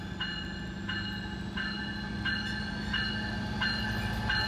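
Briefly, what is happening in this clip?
Coaster commuter train led by an SC-44 Charger diesel locomotive approaching and passing close by a station platform.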